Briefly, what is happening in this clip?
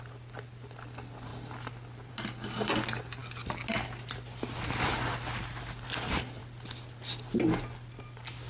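Close-miked eating of ramen noodles with broccoli: chewing, biting and slurping in short, irregular bursts, with a few louder gulps.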